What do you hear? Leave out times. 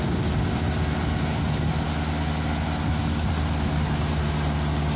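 Diesel engines of a Bobcat S450 skid steer loader and an Ashok Leyland dump truck running steadily as soil is loaded into the truck.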